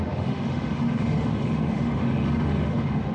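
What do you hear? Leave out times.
Cummins ISL9 diesel engine of a NABI 40-SFW transit bus with a ZF Ecolife automatic transmission, heard from on board while the bus is under way.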